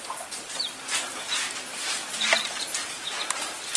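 Young chicks peeping faintly: a few short, high chirps scattered through the quiet.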